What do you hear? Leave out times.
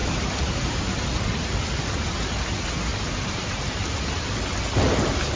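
Steady rain falling.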